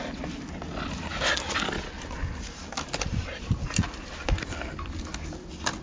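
Keeshond playing tug-of-war with a frayed rope toy. There are irregular scuffs and clicks from the rope and paws, and a few short low dog noises in the middle.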